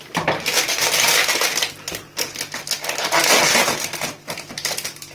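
Crinkling and rustling of a small packet of chocolate chips as it is handled and opened, in two stretches, the second shorter, about three seconds in.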